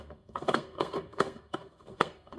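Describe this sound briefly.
Hollow plastic jack-o'-lantern container being handled, clicking and crackling.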